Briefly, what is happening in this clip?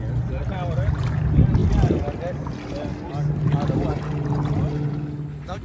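Indistinct voices talking over wind on the microphone.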